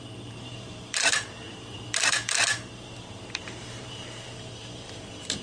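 Clear plastic bag crinkling in three short bursts about one to two seconds in as a kitten moves inside it, followed by a few faint clicks.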